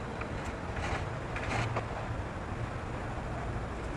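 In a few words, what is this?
traffic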